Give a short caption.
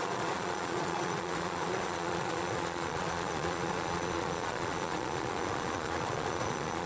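A standing SEPTA Silverliner IV electric railcar's onboard equipment running.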